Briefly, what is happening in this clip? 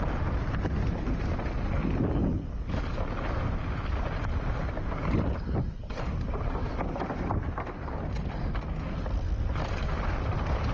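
Mountain bike riding fast down a downhill trail over wooden boardwalk slats and dirt: steady wind rush on the camera microphone with tyre rumble and the rattle and knocks of the bike. It dips briefly a couple of times before picking up again.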